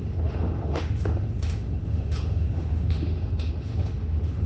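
Crispy fried chicken being pulled apart by hand and chewed, heard as scattered short crackles and clicks over a steady low hum.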